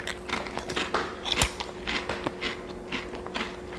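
Potato chips being bitten and chewed: irregular crisp crunches spread through, over a faint steady hum.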